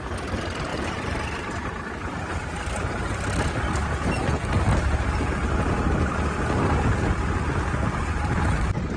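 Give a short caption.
Diesel tractor engine running steadily as the tractor drives, heard from the driver's seat close to the exhaust stack.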